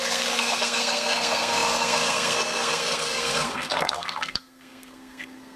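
Magnetic pump of a liquid-filling machine running with a steady whine while a stream of clear liquid splashes into a measuring jug. The pump and the pour stop together just under three and a half seconds in, as the metered dose is complete, followed by a few drips and a low steady hum.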